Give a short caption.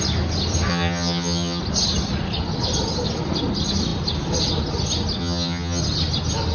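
Small songbirds chirping and tweeting over and over, with a steady low hum of background noise underneath.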